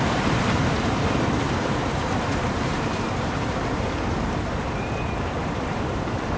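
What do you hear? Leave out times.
Small ocean waves washing in over rocks in shallow water.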